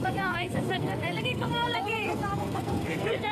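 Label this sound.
beep tone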